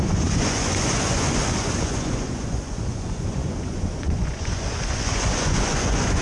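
Wind buffeting the microphone over surf washing onto a pebble beach.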